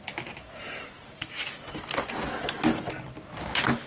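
Scattered sharp clicks and light knocks of a plastic laptop being handled on a desk, the two loudest near the end.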